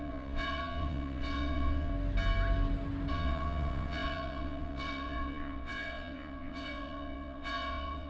At the church in the early evening. The sound of the church bells accompanied by other village sounds like passing by traffic on the main road, a dog barking, a chain saw working on a barn yard across the street and two women having an evening conversation.
Merscheid, Kirche, Glocken
Bei der Kirche am frühen Abend. Das Geräusch der Kirchenglocken begleitet von anderen Dorfgeräuschen wie das Vorbeifahren von Verkehr auf der Hauptstraße, ein bellender Hund, eine Kettensäge, die auf einem Bauernhof auf der anderen Seite der Straße arbeitet, und zwei Frauen, die eine Abendunterhaltung führen.
Merscheid, église, cloches
Près de l’église, en début de soirée. Le son des cloches de l’église accompagné d’autres bruits du village, tel que le trafic roulant sur la rue principale, un chien qui aboie, une tronçonneuse sur une basse-cour de l’autre côté de la rue et deux femmes dans une conversation du soir.
Merscheid (Puetscheid), Luxembourg, 17 September 2011, 16:36